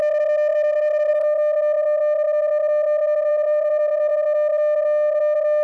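PSK31 amateur-radio data signal: a single steady mid-pitched tone with faint overtones, slightly fluttering in level, carrying a typed text phrase.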